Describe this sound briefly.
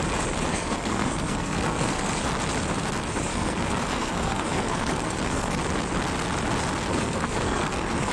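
Passenger train running at speed, heard from an open coach door: a steady, loud rush of wheels on rails and passing air, with wind buffeting the microphone.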